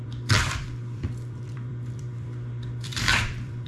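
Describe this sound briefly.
Knife chopping onion on a cutting board, in irregular single strokes with pauses.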